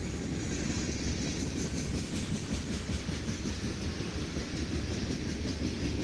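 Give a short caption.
Norfolk Southern freight train passing: its diesel locomotives rumble as they approach and sound the horn in three blasts, the last one the longest. After the locomotives go by, the train cars roll past with a steady rush of wheel noise and clickety-clack over the rail joints.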